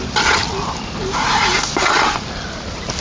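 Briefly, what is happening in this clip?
A hand tossing and squeezing cauliflower florets coated in wet masala paste in a metal bowl: bursts of squelching, rustling handfuls with a couple of sharp taps against the bowl.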